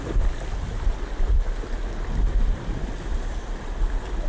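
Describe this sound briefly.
Fast river current rushing over rocks close to the microphone, a steady wash of water noise.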